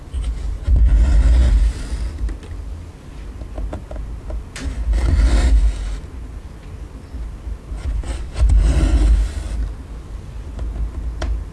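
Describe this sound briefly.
Two-strand cotton embroidery thread drawn through 14-count cross-stitch fabric in a hoop.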